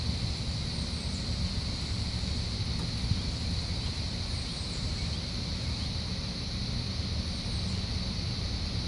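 Outdoor ambience: a low wind rumble on the microphone, a steady high-pitched drone, and a few faint, short bird chirps.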